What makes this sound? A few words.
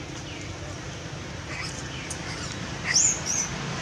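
engine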